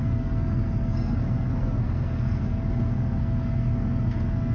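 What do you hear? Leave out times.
ASV RT-40 compact track loader's diesel engine running steadily, heard from inside its cab.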